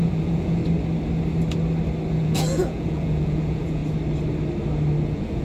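Jet airliner's engines droning steadily, heard inside the cabin as the plane taxis, with a low hum that drops slightly in pitch about five seconds in. A brief rustle or knock about two and a half seconds in.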